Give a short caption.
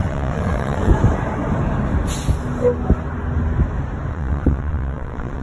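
City street traffic heard from a moving car: a steady low road rumble as a city bus passes alongside.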